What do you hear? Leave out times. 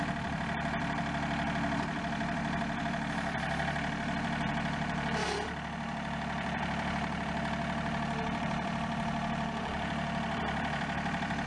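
John Deere 3038E compact tractor's three-cylinder diesel engine running steadily.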